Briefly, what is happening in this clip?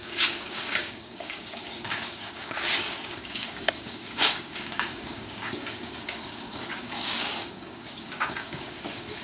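A boxer dog biting at and pushing a whole head of cabbage across a hard tiled floor: irregular crunches, scrapes and knocks of teeth on leaves and cabbage on floor.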